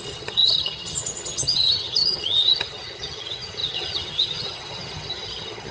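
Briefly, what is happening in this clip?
Small songbirds singing and chirping, with many overlapping high-pitched calls and quick trills over a faint steady low hum.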